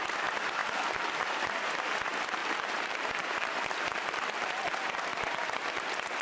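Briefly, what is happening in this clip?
Theatre audience applauding: steady, dense clapping from many hands.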